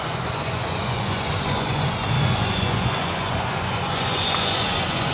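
Electric motor and propeller of a small two-channel RC model airplane whining in flight overhead, the high whine drifting slowly in pitch, over a low rumble.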